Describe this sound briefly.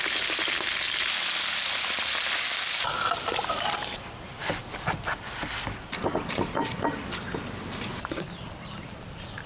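Cooking sounds.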